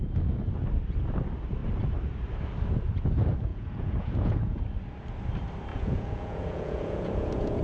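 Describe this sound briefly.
Wind buffeting the microphone of a bike-mounted action camera while riding.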